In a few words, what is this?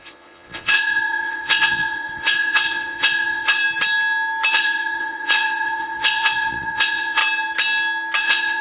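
level crossing bell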